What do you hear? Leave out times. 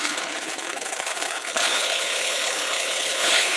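Drag-racing snowmobile engine revving.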